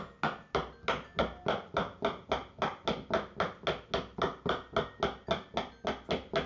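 Bubbles of a thick, heavy silicone GoPop pop-it fidget toy popped one after another with a fingertip from the reversed side: an even run of sharp pops, about four a second.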